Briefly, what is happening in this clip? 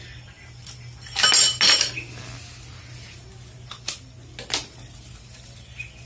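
Clinking and rattling as an electrical extension cord and its plug box are handled and uncoiled.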